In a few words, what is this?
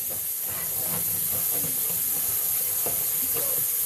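water tap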